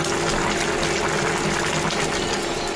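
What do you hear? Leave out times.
Pan of mixed vegetables and chana dal boiling hard in water, a steady bubbling with many faint crackles and a steady low hum underneath.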